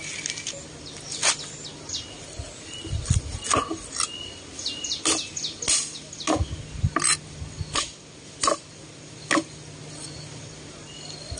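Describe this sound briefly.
Steel cleaver chopping on a wooden chopping block.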